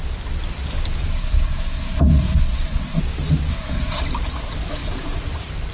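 Canoe paddle strokes in the water, with trickling and drips off the blade, over a steady low rumble. A single sharp thump about two seconds in is the loudest sound.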